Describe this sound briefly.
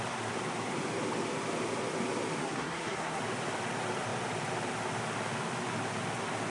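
Steady, even rushing of water in a fish tank, the sound of the aquarium's water circulation and aeration.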